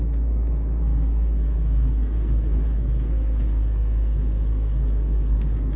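Steady low rumble of a car driving along a paved road, heard from inside the moving car.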